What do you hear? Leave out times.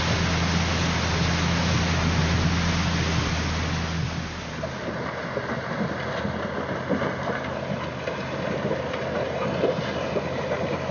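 Front loader's diesel engine running steadily under the loud rush of muddy floodwater.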